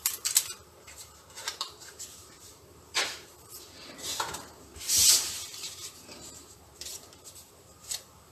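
Paper and card being handled on a craft table: faint rustles and small clicks, with two short brushing or scraping sounds, the louder about four and a half seconds in.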